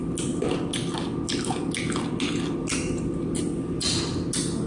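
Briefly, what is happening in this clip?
Wet mouth sounds of a person eating fried chicken close to the microphone.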